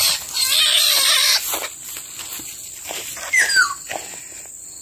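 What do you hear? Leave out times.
A just-caught black-naped oriole giving harsh distress squawks while it is handled.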